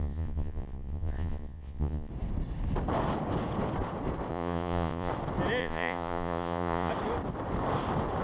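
Strong wind buffeting a GoPro's microphone: a gusty low rumble that becomes a denser, louder, steady rushing noise about two and a half seconds in.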